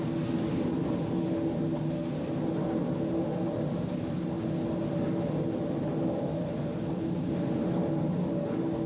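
The River Don Engine, a three-cylinder Davy Brothers reversing steam engine, running under steam: a loud, steady mechanical running sound.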